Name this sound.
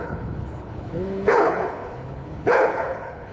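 dog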